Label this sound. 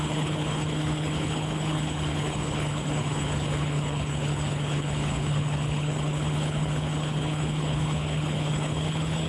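RC plane motor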